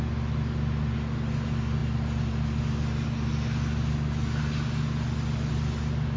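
A steady low machine hum with a faint hiss over it, unchanging throughout. A short sharp sound comes near the end.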